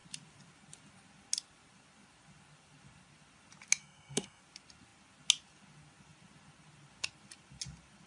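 Snap-off utility knife blade shaving thin curls off a bar of translucent soap, giving scattered sharp crackling clicks at irregular intervals, the loudest about halfway through.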